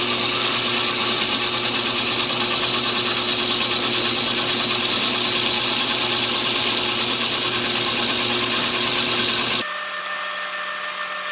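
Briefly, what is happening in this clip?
Drill press and motorized turntable running.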